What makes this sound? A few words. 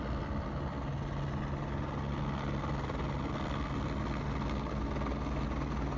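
helicopter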